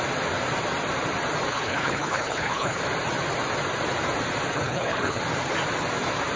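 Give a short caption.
Muddy rain runoff pouring down a small rocky waterfall into a pool: a steady, even rush of water from seasonal floodwater after rain.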